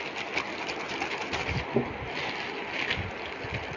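Plastic packaging crinkling and rustling: a black poly courier mailer and the clear plastic bag inside it being handled and opened by hand, with many small crackles and a few soft low bumps in the second half.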